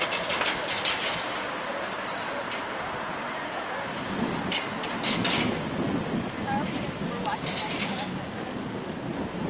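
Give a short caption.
Steady outdoor city noise, mostly traffic, with distant voices and scattered sharp clicks and taps.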